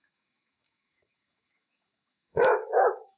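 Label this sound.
dog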